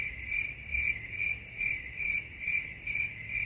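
A cricket chirping steadily at an even pace, about two to three chirps a second.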